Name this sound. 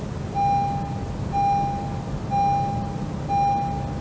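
seat belt chime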